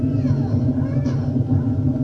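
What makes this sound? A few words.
craft knife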